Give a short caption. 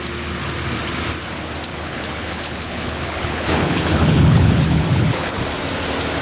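Heavy rain pouring down in a steady hiss.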